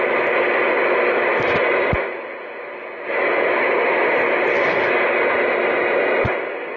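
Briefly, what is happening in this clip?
Magnum S9 radio on 27.285 MHz AM putting out loud, steady static hiss through its speaker.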